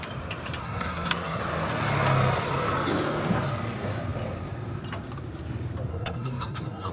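A motor vehicle engine running nearby as a steady hum that swells louder about two seconds in, over light metallic clicks of a brake caliper bolt being worked in by hand.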